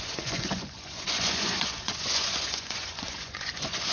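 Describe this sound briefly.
Eggs being cracked into a stainless steel bowl with plastic-gloved hands.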